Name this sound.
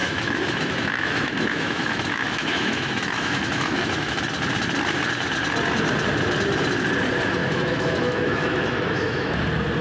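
quad engine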